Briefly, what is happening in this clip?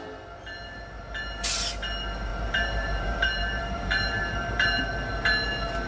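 Norfolk Southern SD70ACe diesel locomotive's horn sounding five blasts.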